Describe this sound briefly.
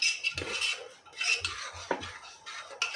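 Metal spoon stirring and scraping spice masala around the inside of a pressure cooker, a run of uneven metal-on-metal scrapes and knocks.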